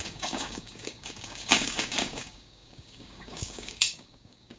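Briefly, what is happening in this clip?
Cardboard shipping box and its packaging being handled and pulled open: scattered rustling, crinkling and tearing.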